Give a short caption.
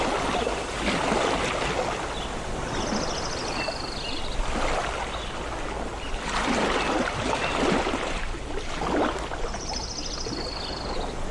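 Sea waves washing onto a beach.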